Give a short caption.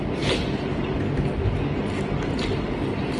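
A person chewing a mouthful of rice and chicken adobo with open-mouthed, wet smacking sounds, several short smacks over a steady background hiss.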